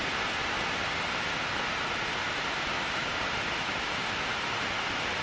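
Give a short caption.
Steady in-flight cockpit noise of an Aero L-39 Albatros jet trainer: an even, unbroken hiss of jet engine and rushing air that holds the same level throughout.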